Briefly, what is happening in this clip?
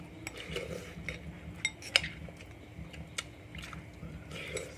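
Metal spoons and forks clinking and scraping against ceramic plates and bowls during a meal, in scattered sharp clinks.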